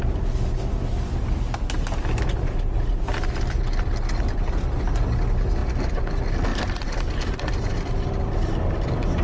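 Vehicle driving on an unplowed snow-covered dirt road: a steady low rumble of tyres and suspension with frequent crunching knocks and crackles.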